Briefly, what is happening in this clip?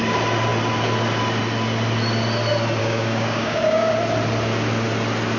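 R143 subway train pulling into an underground station: rumble and clattering wheels over the rail joints, with a whine that drops in pitch as it slows.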